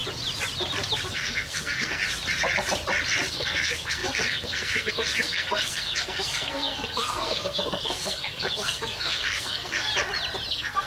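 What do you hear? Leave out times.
A flock of chickens clucking and chirping together in a continuous, dense chorus of short calls, with many short clicks mixed in.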